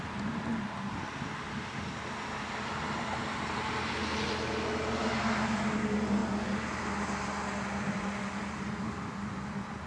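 A motor vehicle going past: a steady engine hum under a broad rush of noise that swells to a peak about halfway through and then fades away.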